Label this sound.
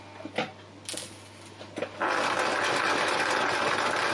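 sewing machine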